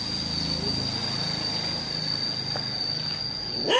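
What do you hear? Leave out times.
A steady high insect drone.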